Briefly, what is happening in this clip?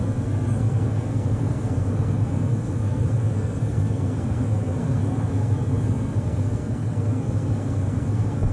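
Toyota Tacoma pickup's engine idling steadily: an even low hum.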